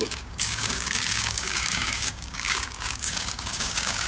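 Clear plastic bag crinkling and rustling as a new turbocharger is handled inside it, with scattered light clicks.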